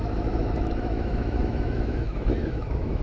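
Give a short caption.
Motorcycle engine running steadily at low speed, heard through a helmet microphone with the visor up, with a steady rush of wind and road noise.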